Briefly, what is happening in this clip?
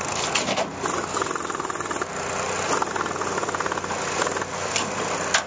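Cat hydraulic excavator running steadily while its Okada demolition shear grips and breaks apart steel guardrail and wooden posts, with many scattered sharp cracks, metal clanks and creaks.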